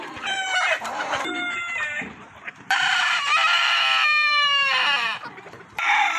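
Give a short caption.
Several roosters crowing one after another, a dozen or so crows, some overlapping, with hens clucking in between.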